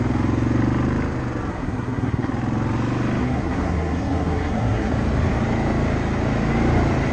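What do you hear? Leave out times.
ATV engine running while being ridden over a rough dirt trail, its pitch and loudness rising and falling repeatedly with the throttle.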